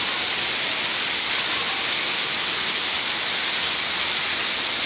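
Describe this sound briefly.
Heavy rain pouring down in a steady, even hiss, falling on the street and on corrugated metal roofs.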